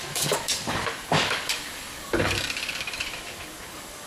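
Plastic whole-house filter sump being handled and fitted up to its housing cap: a few light knocks and clicks, then a thump about two seconds in followed by a brief rattle that fades out.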